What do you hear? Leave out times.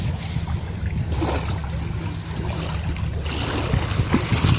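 Wind buffeting the microphone over water washing and splashing along a sailboat's hull under sail.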